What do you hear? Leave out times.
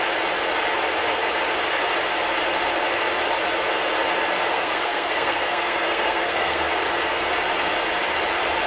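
Small bench-top metal lathe running under power feed, its motor and gear train giving a steady whir, while a carbon steel cutter takes a light four-thousandths-of-an-inch shaving cut off a wax phonograph cylinder.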